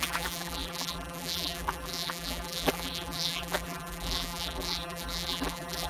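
A bird chirping in a run of short high notes, about three a second, with a few light ticks among them.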